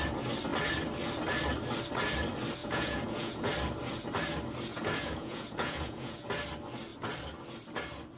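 Peerless power hacksaw with a 14 TPI blade cutting through a 1¼-inch ductile iron round: a rasp on each stroke, about one stroke every three-quarters of a second, over a steady hum from the machine. The sound gradually fades toward the end.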